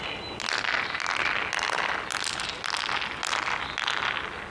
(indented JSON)
{
  "title": "inside the pool, mariborski otok - clapping echos",
  "date": "2017-04-10 16:50:00",
  "description": "flattering echo sensing inside the empty pool, by OR poiesis and unosonic\n(Sony PCM D50)",
  "latitude": "46.57",
  "longitude": "15.61",
  "altitude": "258",
  "timezone": "Europe/Ljubljana"
}